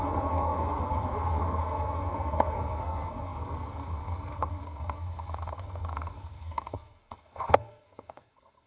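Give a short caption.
Wind rushing over an action camera's microphone and road-bike tyres rolling on asphalt make a steady noise.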